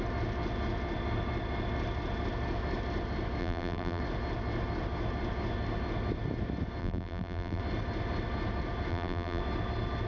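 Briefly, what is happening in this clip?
Diesel engine of a Metra commuter locomotive running steadily after start-up, a low even throb under a constant whine of several steady tones.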